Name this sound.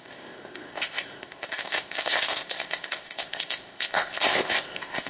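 card pack wrapper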